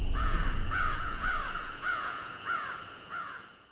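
A crow cawing in a steady run of harsh calls, about two a second, growing fainter toward the end.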